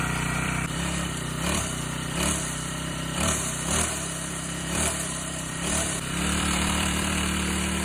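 Pocket bike's small engine idling, with about seven short throttle blips, then holding a slightly higher steady idle near the end.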